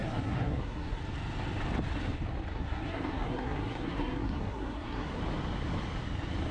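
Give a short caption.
Motorcycle engine running steadily during a ride on a dirt path, with heavy low wind rumble on the camera's microphone.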